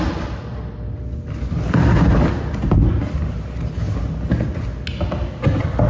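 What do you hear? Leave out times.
Cardboard box being cut open with a box cutter and its flaps handled: a series of sharp taps and thumps.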